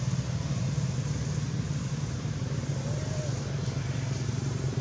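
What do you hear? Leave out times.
A steady low rumble with a background hiss that does not change.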